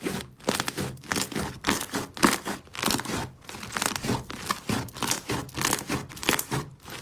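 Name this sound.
slime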